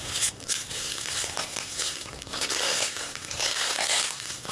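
Brown packing tape and plastic wrap being torn and peeled off a heavily taped parcel by hand: uneven crinkling and tearing with scattered sharp crackles.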